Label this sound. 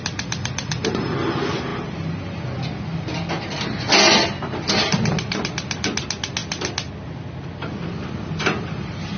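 gas stove igniter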